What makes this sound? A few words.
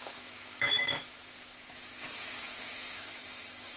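sizzling milk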